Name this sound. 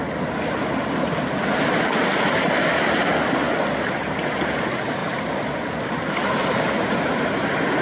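ocean waves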